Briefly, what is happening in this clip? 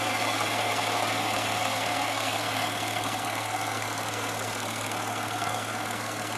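2007 Buick Lucerne's engine idling steadily with its repaired wiring harness in place, an even hum with no change in speed.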